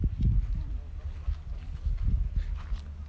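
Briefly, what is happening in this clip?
Low rumble of wind on a phone microphone, with irregular soft thumps and footsteps on dry, gravelly ground.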